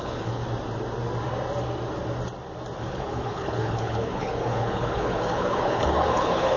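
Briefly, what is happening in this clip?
A steady low machine hum with background noise, and a few faint light clicks.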